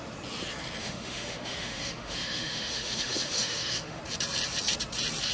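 Electric nail drill (e-file) sanding acrylic nails: the bit rasping against the acrylic, with a few brief breaks as it lifts off the nail.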